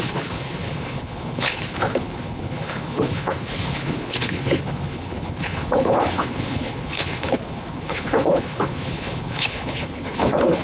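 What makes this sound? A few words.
magazine pages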